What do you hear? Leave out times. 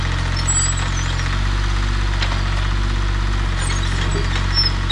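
Mini excavator's diesel engine running steadily as the machine tracks along.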